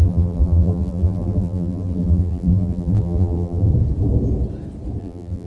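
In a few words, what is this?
rumble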